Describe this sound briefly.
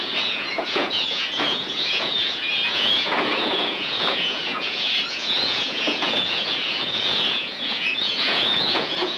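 Many caged farmed mink squealing and chattering all at once, a dense, continuous chorus, with short rattles of the wire-mesh cages being opened.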